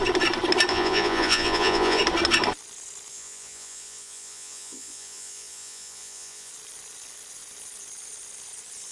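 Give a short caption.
Motor, gearbox and ratchet-strap belt drive of an old Brown & Sharpe No. 2 horizontal milling machine running, a loud steady hum with rapid even ticking.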